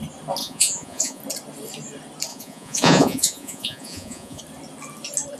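Fingers mixing fried rice and paneer curry on a plate, with small wet clicks and squishes. About three seconds in, a louder scraping burst comes as the paneer masala is tipped from its steel bowl onto the rice.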